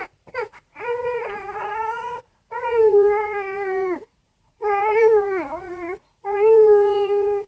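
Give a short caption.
Infant crying.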